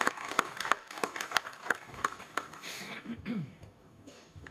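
Audience applauding, the separate claps thinning out and dying away about three seconds in, followed by a few low words from a man's voice.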